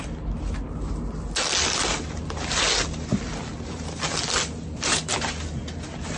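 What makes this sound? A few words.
packaging wrap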